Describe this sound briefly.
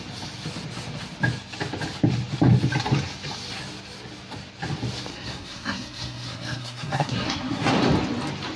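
A sponge scrubbing a plastic patio table, with several knocks on the tabletop.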